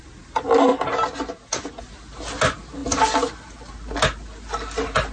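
Handling noise from a violin being set up to play: a cloth rustling and rubbing against the instrument, with light knocks on the wood. The noises come in irregular bursts, starting about half a second in.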